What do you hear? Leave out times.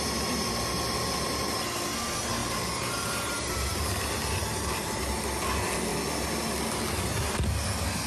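Cordless stick vacuum cleaner running steadily, its soft roller head spinning on a tiled floor.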